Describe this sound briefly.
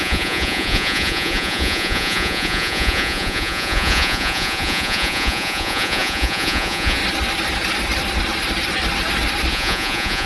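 Airliner cabin noise on the ground before takeoff: the jet engines' steady hum with a constant whine, over an uneven low rumble.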